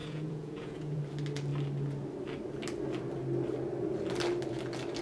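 Chewing crunchy chocolate-coated caramel popcorn, with scattered small crunches and crackles. Near the end, a plastic snack bag crinkles as it is handled.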